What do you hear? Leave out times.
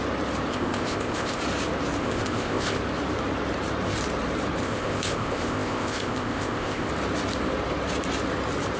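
Rustling of a folded umbrella canopy and small clicks and knocks of its plastic bottle-shaped case as it is handled, over a steady hiss.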